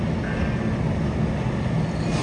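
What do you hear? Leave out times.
Steady machine-shop noise from running machine tools: a continuous low hum with a broad rush over it, broken by a few sharp knocks.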